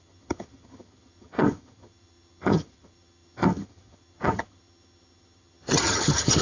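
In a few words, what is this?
toy figure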